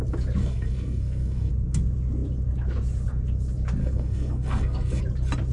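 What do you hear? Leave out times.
Knife and fish being worked by hand on a boat.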